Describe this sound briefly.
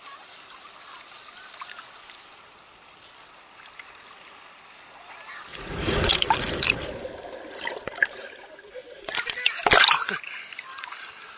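Seawater sloshing and splashing around a camera bobbing at the surface.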